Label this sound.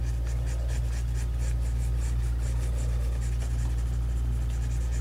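pencil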